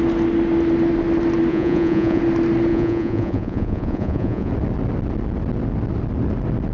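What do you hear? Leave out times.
Boeing 787 cabin noise on the ground.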